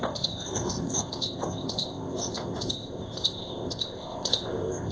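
Red munias (red avadavats) in an aviary giving short, high, thin chirps, many in quick succession, over a steady low background murmur.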